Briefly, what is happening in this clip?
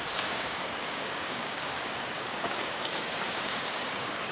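Amazon rainforest ambience: a steady high-pitched insect drone.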